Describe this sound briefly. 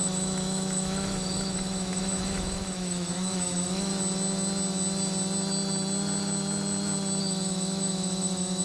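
The brushless motors and propellers of an SK450 quadcopter whine steadily in flight, heard from a camera mounted on the frame.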